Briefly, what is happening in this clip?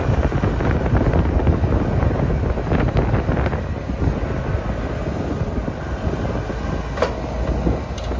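Bobcat 863 skid steer's diesel engine running while the machine is driven and the bucket is worked, growing louder in stretches.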